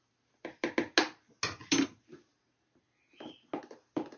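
A spoon knocking and clinking against a plastic blender jar of cake batter while baking powder is added and stirred in: a run of irregular sharp knocks, the loudest two near the middle.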